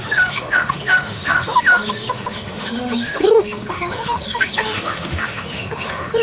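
A flock of chickens clucking and young chicks peeping, many short high chirps overlapping, with one louder, lower call about three and a half seconds in.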